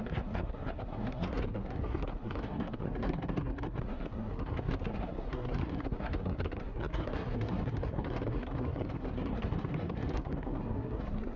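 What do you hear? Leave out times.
Heavy wind buffeting the microphone on an open jet boat running at speed, over the steady rush of the boat's engine and the water.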